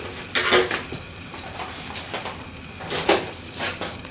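A few sharp knocks and clatters of a poster board being handled and set onto an easel, the loudest about a second in and again past three seconds.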